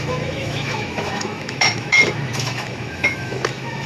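Metal kitchenware clinking: two sharp clinks about two seconds in, a third of a second apart, then a few lighter ticks.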